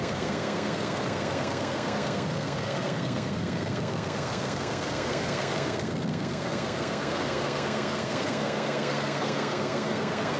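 Cabin noise of a 1966 Cessna 150 in flight: the Continental O-200 four-cylinder engine and propeller drone steadily, with a steady hum under an even rush of air.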